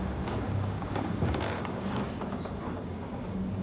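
Light clinking and rattling of small metal objects: a handful of short, sharp clinks with a bright ring, at irregular intervals, over a steady low hum.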